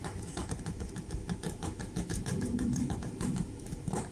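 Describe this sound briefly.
Handling noise of a hard plastic camera mounting bracket: scattered clicks, taps and light scrapes as it is turned in the hands and an Allen key is worked into one of its holes, over a steady low hum.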